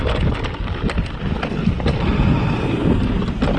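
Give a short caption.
Wind buffeting a helmet-mounted action camera's microphone, with the rattle and knocks of a mountain bike going fast over rough downhill trail.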